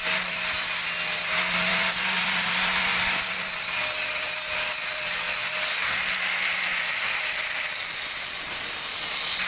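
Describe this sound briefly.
Handheld electric angle grinder running steadily with a cut-off disc cutting square steel tubing.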